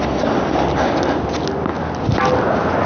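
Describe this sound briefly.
Sneaker footsteps on a hard tennis court, with a few faint scattered knocks.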